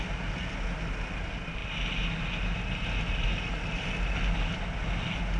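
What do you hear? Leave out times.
Motorbike on the move: wind rushing over the microphone with the bike's engine running underneath at a steady pace.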